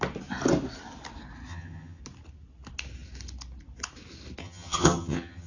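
Desk handling sounds: scattered light clicks and short scrapes as a pen and a correction-tape dispenser are picked up and run over planner paper, with louder rubs about half a second in and about five seconds in.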